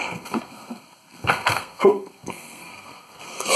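A Savannah kitten scuffling and rustling in and around a fabric cat tunnel, with a sharp knock about one and a half seconds in and a short rush of noise near the end.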